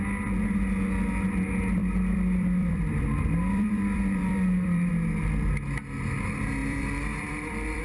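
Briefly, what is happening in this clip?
Citroën Saxo race car's engine heard from inside the cabin at racing speed, loud and held high. Its pitch drops and climbs back a few times as the car slows and accelerates again.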